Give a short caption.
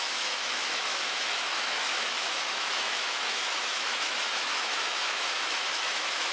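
Homemade friction welder running: a motor-driven spinning metal rod grinds against a fixed rod in a steady, loud noise of metal rubbing on metal, the friction heating the joint until it glows red and throws sparks.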